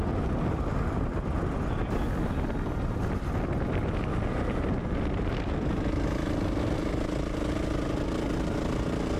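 Off-road trail motorcycle engine running while riding a dirt track, under a constant low rumble. About five and a half seconds in, a steadier engine note comes through.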